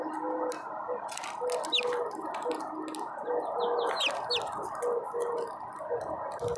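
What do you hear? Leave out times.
House finches feeding at a seed feeder: sharp, irregular clicks of beaks cracking seed and tapping the tray, with short high bird chirps now and then.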